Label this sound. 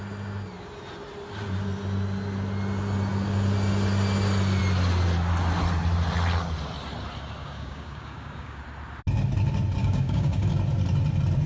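truck engine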